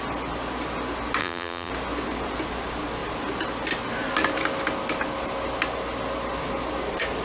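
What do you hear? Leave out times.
Small scattered clicks and light taps of fingers and metal parts on a motorcycle carburetor body as a jet is fitted by hand.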